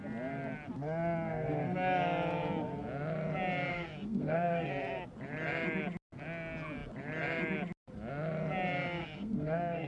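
A flock of sheep bleating, many wavering calls overlapping one another, with two brief cuts to silence a little past the middle.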